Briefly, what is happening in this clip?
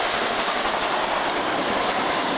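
A Class 66 diesel locomotive hauling an engineering train of flat wagons and a rail crane passes at speed. After a couple of sharp clicks.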